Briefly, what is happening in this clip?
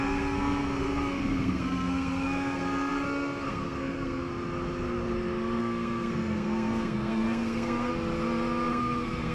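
Several motorcycle engines running together, their pitch rising and falling as the riders rev and ease off.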